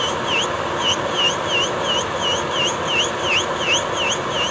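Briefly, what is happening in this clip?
Electric nail drill (e-file) spinning a Horico HO-042 power-off bit at 12,000 rpm, grinding down a thick layer of gel polish.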